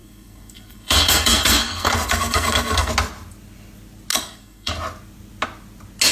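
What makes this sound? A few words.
frying pan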